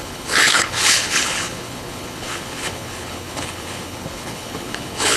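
Coloured pencil scratching across paper in a few short strokes drawn along a wooden ruler, the loudest about half a second in, with the ruler shifted on the sheet.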